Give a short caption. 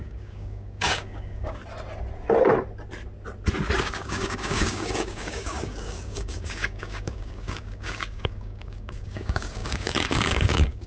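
Packaging being opened by hand during an unboxing.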